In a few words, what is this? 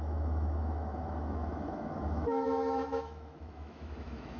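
passing train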